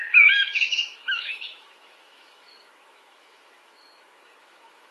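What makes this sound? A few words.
blackbird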